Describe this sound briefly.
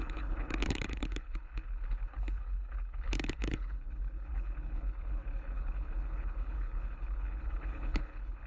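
Loud wind buffeting on the microphone of a camera on a fixed-gear bicycle riding fast through city traffic, with tyre and traffic noise underneath.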